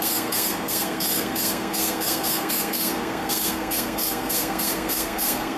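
Aerosol can of spray lacquer hissing in short, even pulses, about four a second, with a brief break partway through.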